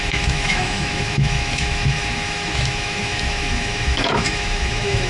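Spiral-bound puzzle challenge booklet being flipped over on its stand: a few faint clicks and a page rustle, the loudest about four seconds in, over a faint steady hum.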